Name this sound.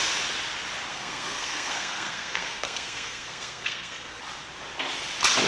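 impacts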